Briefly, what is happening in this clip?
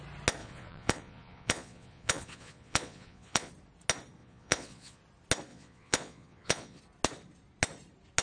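Hand hammer forging red-hot steel on a steel anvil post.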